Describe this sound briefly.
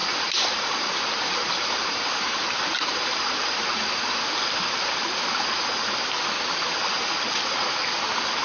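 Steady rush like a running stream.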